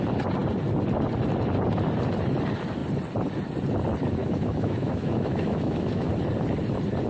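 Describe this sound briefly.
Wind rushing over the microphone and mountain-bike tyres rolling over loose, sandy dirt at speed, with scattered small clicks and rattles.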